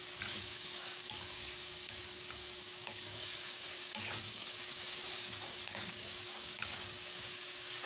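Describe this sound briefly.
Sliced vegetables (cabbage, jicama, carrot) sizzling in a hot pan while being stirred and mixed, with the utensil scraping and clicking against the pan every so often.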